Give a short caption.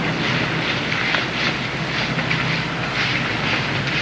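Steady hiss and low hum of an old TV soundtrack.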